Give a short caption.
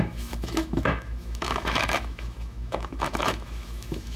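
A deck of old, unlaminated handmade paper cards being shuffled by hand, stiff and hard to shuffle.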